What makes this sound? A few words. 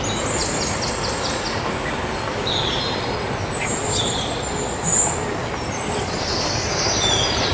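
river and birds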